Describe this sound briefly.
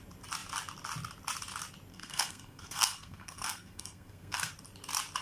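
A plastic 3x3 Rubik's cube being turned by hand.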